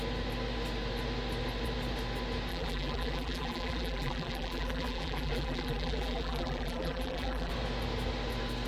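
Kotto desktop soldering fume extractor's fan running steadily: an even airy whirr with a faint steady hum, measuring about 76 dBA at the sound meter.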